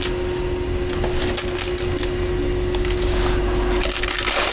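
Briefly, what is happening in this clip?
Utensils at work in egg-bread preparation: scattered clatter and knocks.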